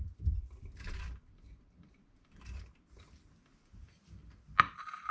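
Kitchen handling noise at a stovetop pot: scattered low knocks and short scrapes, then about five seconds in a sharp clink with a brief ring and a few more clinks, as a plate and utensils are handled against the pot.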